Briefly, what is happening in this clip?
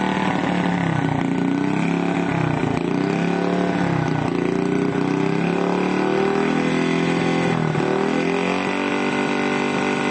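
Motorcycle engine running as a homemade fogging machine, blowing diesel-and-insecticide fog out of its exhaust. The revs waver.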